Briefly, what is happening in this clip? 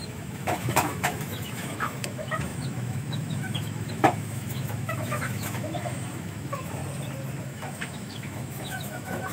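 Sebright bantam chicks peeping.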